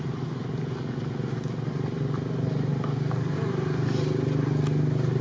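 A motor vehicle engine running steadily nearby, growing louder toward the middle as it passes. Near the end there is a brief high pitched tone.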